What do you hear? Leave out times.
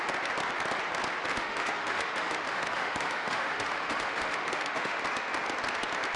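A large audience applauding in a hall, a dense, steady mass of clapping.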